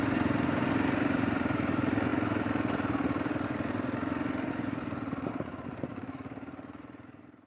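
Kawasaki KLX230 dirt bike's single-cylinder engine running steadily as it rides, fading out near the end.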